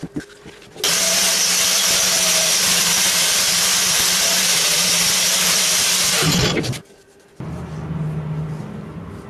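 Angle grinder with an abrasive disc grinding a steel hammer head clamped in a vise. It starts suddenly about a second in, runs steadily with a loud hiss, and winds down with a falling whine about six and a half seconds in.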